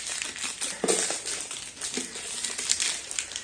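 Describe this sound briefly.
Plastic packaging wrap crinkling in irregular crackles as it is handled and pulled open by hand.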